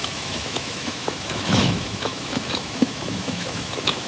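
Soft mouth sounds of a person chewing a mouthful of sushi roll: small wet clicks and smacks, with a short louder swell a little under two seconds in.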